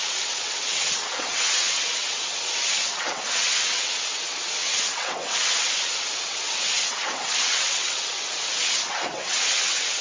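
Water hose spraying onto a car during a wash: a steady hiss that swells and eases about every two seconds.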